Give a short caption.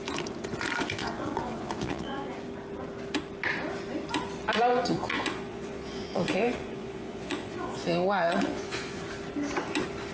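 Wooden spoon stirring soup in a metal pot, with frequent irregular knocks and scrapes against the pot's sides and bottom. A steady faint hum runs underneath.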